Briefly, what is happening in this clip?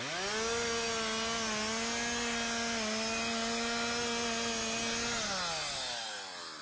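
Two-stroke chainsaw running at high revs into a dead tree's trunk at its base. The engine note dips and recovers several times.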